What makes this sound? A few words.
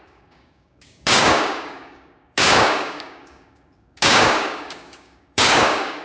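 steel target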